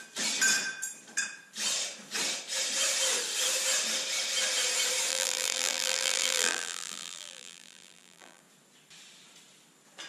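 Power drill spinning a small wire wheel inside a steel tube to scour out the bore. It comes in a few short on-off bursts, then runs steadily for about four seconds and winds down once released, with a few light knocks after.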